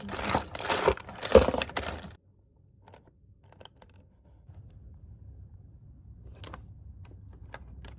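Loose rifle cartridges and shotgun shells clattering and jingling against each other as a hand stirs through a boxful of them; the rattle stops abruptly under two and a half seconds in, followed by a few faint single clinks.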